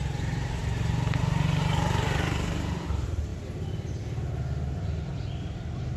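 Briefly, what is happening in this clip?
A motor vehicle passing.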